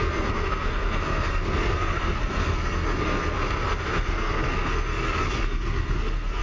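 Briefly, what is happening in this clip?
Triumph Speed Triple's three-cylinder engine running steadily at cruising speed under a steady rush of wind over the bike-mounted camera.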